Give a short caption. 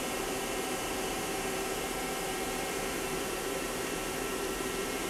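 Steady whirring hum and hiss of a powered-up CNC Swiss-type lathe and its bar feed.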